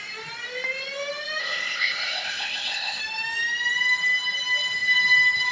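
ÖBB Cityjet (Siemens Desiro ML) electric multiple unit's traction motors whining as the train pulls away. The pitch rises smoothly for about four seconds, then holds steady.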